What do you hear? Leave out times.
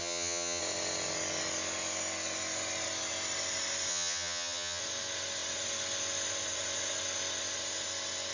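A machine's steady high-pitched whine with several steady tones.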